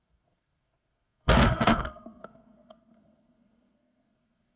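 Shotgun firing: two loud reports about half a second apart, followed by a ringing tail that fades over about two seconds.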